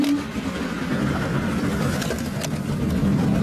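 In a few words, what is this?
engine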